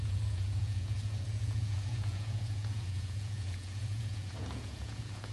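Onion-tomato masala sizzling in oil in a handi on the stove, over a steady low hum.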